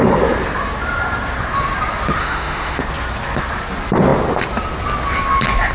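A jump rope slapping on a concrete yard at irregular intervals, as single sharp slaps with a quicker run of them near the end.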